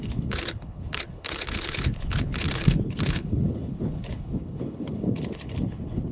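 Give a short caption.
Wind buffeting the camera microphone as an irregular low rumble.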